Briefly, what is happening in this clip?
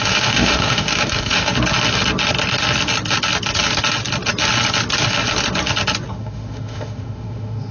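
Wire-feed welder's arc crackling steadily while spot-welding steel spacers onto a pickup's traction bars.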